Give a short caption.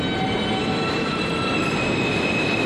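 An R160A subway train leaving the station and running off into the tunnel: a loud steady rumble of wheels on rails.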